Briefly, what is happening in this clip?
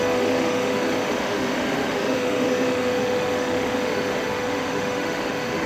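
A steady mechanical drone with a held humming tone.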